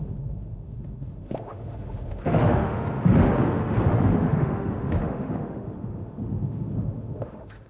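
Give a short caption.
Rolling thunder.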